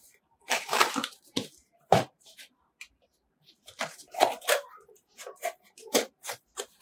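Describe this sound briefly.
A taped cardboard parcel being handled and turned over: scattered knocks, taps and scraping rustles of cardboard.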